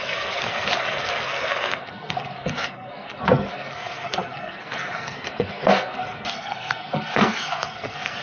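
Tofu and freshly added scallions sizzling in a hot nonstick wok. From about one and a half seconds in, a silicone spatula stirs and tosses the stir-fry, with scrapes and sharp knocks against the pan over a fainter sizzle; the loudest knock comes about five and a half seconds in.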